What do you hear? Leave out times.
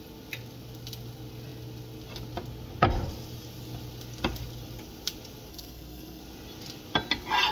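Chickpea-flour pancake sizzling softly in a nonstick frying pan.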